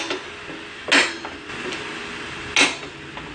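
Sewing machine's switch being flipped: three sharp clicks, each followed by a short ringing tail.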